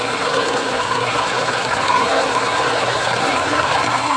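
Tata Ace Gold BS6 engine idling steadily, just refitted into the truck and running while it is checked for coolant leaks.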